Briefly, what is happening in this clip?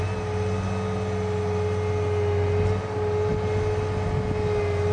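Cat 239D compact track loader's diesel engine running steadily under load as it pushes a SharpGrade grading box through sand. A constant high whine rides over the engine drone, with a few light clanks.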